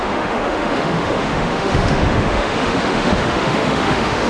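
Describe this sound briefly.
Rushing whitewater of a small river's rapids, heard from a kayak paddling down through them, a steady roar of churning water. Occasional low thumps of buffeting hit the microphone.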